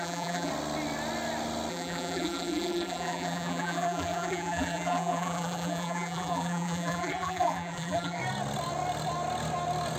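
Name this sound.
tractor engine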